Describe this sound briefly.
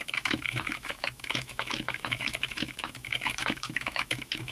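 Mechanical keyboard with Outemu Silent Yellow Jade silent tactile switches, MT3-profile PBT keycaps, an FR4 plate and an aluminum case. First comes fast continuous typing.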